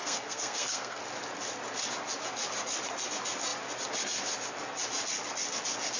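A knife blade sawing through thick sponge foam in quick, repeated scratchy strokes, a few a second, cutting out an eye hole in a foam puppet head.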